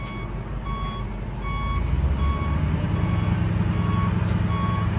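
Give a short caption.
1998 Ford F700 dump truck's 7.0L gas V8 running steadily.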